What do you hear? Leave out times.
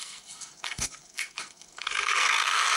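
A thin plastic template sheet with masking tape being handled and slid on a paper plan.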